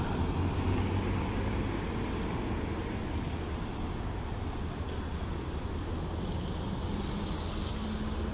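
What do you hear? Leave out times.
Steady low rumble of street traffic on a city boulevard.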